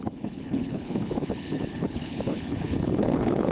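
Small narrow-gauge diesel locomotive of an island light railway running past with a flat wagon. Its engine drone grows louder about two and a half seconds in as it comes close.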